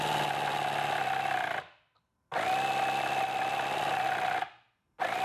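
Electric starter spinning a see-through model inline-four engine in three bursts of about two seconds each, a steady whine, with the engine not catching. It has a ton of blow-by past the pistons: no compression, so it won't fire.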